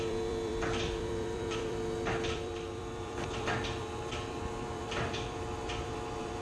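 A steady low two-note mechanical hum, with irregular light clicks and ticks every half second to a second or so.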